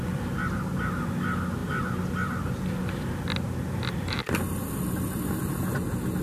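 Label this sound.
crow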